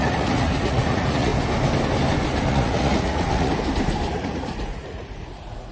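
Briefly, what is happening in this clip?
Passenger train of coaches passing close by at speed.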